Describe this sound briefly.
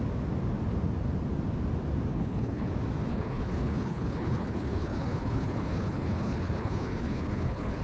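Steady wash of surf breaking on the beach.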